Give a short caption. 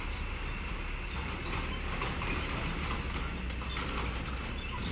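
Road traffic passing close by.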